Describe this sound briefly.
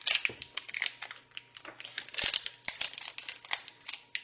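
Plastic packaging of an electrosurgical handpiece being handled.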